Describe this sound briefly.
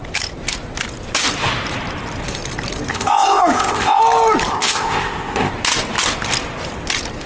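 Drill team rifles being handled in exhibition drill: irregular sharp slaps and knocks of hands striking the rifles and rifle butts hitting the floor.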